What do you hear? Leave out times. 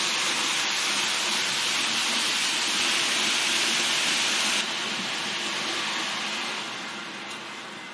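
H0 model train (Roco Taurus locomotive with sound decoder and its tank wagons) running.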